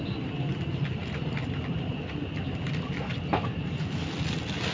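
Steady patter of light rain on wet pavement, with a faint clink of a metal cup being handled about three and a half seconds in.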